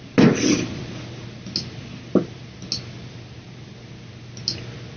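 Computer mouse clicks: a louder knock about half a second in, then several quick clicks, mostly in pairs, spread over the next few seconds.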